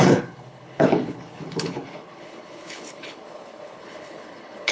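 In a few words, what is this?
drill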